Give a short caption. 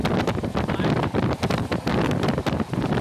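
Wind buffeting the microphone at the window of a moving passenger train, over the train's steady running rumble, with irregular loud gusts and knocks throughout.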